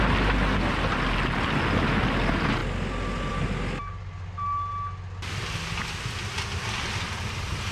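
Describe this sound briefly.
Dump truck engine running while its raised bed spills crushed stone, the gravel rushing and rattling out onto the ground. The sound is loud and continuous, with a few abrupt changes in level and a faint high beep that comes and goes.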